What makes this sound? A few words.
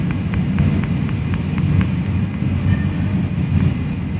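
background hum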